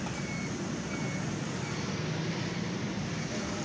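Steady hiss and rumble of fries deep-frying in a wire basket in hot oil at a gas-fired street fryer, with street traffic around it.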